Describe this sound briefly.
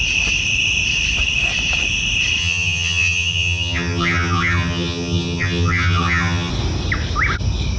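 Woodland ambience: a steady high-pitched drone of insects.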